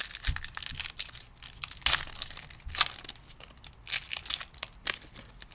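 A trading card pack's wrapper being crinkled and torn open by hand: a dense run of crackling with a few sharper rips, the loudest about one and a half seconds in.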